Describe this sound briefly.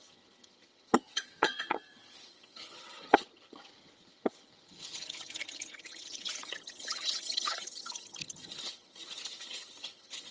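Tableware being set down on a small cloth-covered table: a string of sharp clinks and knocks from enamel plates, forks and drinking glasses, a few of them ringing briefly.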